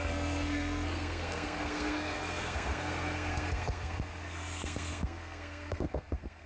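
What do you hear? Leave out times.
Linde forklift running with a steady low engine hum as it drives.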